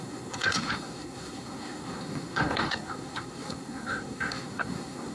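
A few scattered sharp metal clicks and taps as the brake caliper's pad spring and retaining pin are worked back into place by hand.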